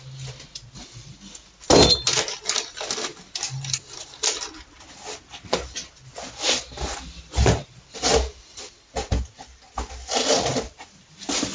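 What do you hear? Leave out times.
Workbench handling noises: tools and small metal parts clicking, knocking and clattering at intervals.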